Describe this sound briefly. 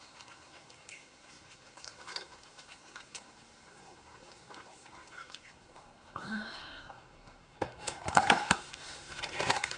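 Eating at the table: soft chewing and small clicks.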